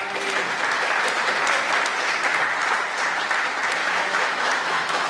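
A small audience applauding, breaking out at the start and keeping up a steady clapping.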